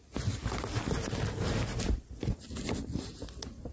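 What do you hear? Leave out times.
Rustling and scraping against paper sacks and cardboard boxes.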